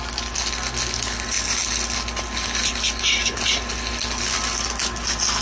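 Plastic DVD case being handled: irregular clicks and crinkly rustling of the plastic.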